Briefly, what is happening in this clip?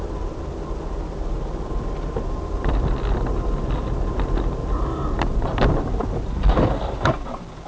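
Steady road and engine noise from a moving car.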